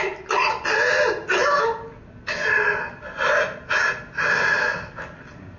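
A man breathing in loud, uneven gasps, about nine in a row.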